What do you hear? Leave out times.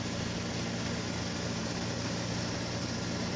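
Light high-wing aircraft's piston engine and propeller running steadily in flight, heard from inside the cockpit as a constant low drone over rushing noise.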